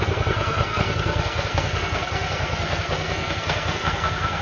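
Hyosung GV650's V-twin engine idling steadily with an even, low pulsing beat.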